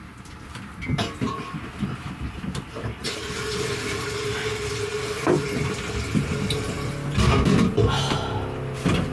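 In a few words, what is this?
water tap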